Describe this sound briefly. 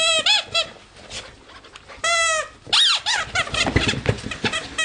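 A rubber bone squeaky toy squeaking over and over in irregular bursts as a Havanese bites and chews it. There is duller rustling in between the squeaks.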